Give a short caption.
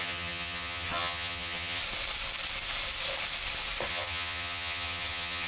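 Shrimp sizzling as they fry in butter in a nonstick pan.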